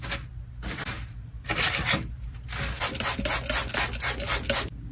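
Dry sphagnum moss crackling and rustling as fingers press it into a clear plastic egg carton. It is a dense run of small crackles that starts about two seconds in and stops shortly before the end.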